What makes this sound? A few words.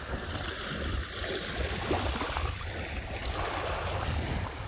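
waves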